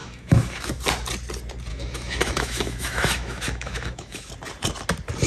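Paper banknotes being handled and slid into a cash envelope: faint papery rustling, with a few sharp taps in the first second or so.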